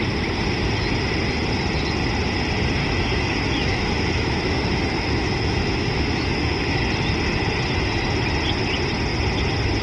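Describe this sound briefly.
Steady outdoor ambience.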